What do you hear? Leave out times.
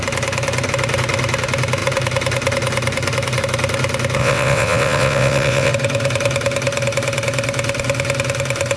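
Wilesco D145 toy steam engine running with its belt-driven workshop models, a fast, steady chuffing and whirring.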